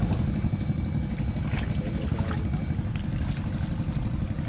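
Small boat's motor running steadily, a low chugging rumble with a few faint ticks over it.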